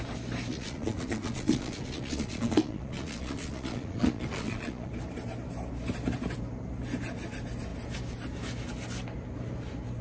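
A cotton cloth rubbing over the leather upper of a Red Wing Iron Ranger 8111 boot, wiping off leftover cream in faint, quick strokes, with a few light knocks.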